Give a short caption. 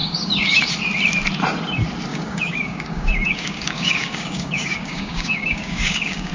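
Small birds chirping again and again.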